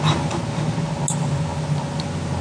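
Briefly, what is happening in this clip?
A few short, sharp clicks over a faint low hum.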